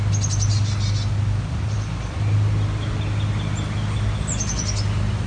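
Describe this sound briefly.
A steady low mechanical hum, with birds chirping and trilling now and then over it.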